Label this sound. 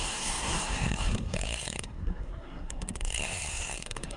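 fishing reel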